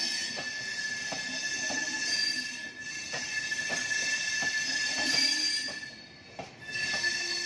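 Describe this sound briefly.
Passenger coaches rolling slowly past, their wheels clicking over rail joints, as the train brakes to arrive at the station.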